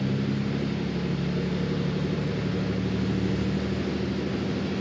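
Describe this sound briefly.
A Chevrolet Colorado's 3.6-litre V6 held at raised revs in gear against the brakes (power braking), loading the engine to bring out its intermittent bank 2 exhaust camshaft timing fault.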